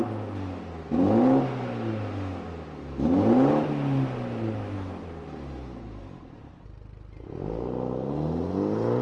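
BMW M135i's turbocharged 2.0-litre four-cylinder through a Remus Race exhaust, revved in three sharp blips that each fall back. About seven seconds in comes a longer, slower rise in revs as the car pulls away.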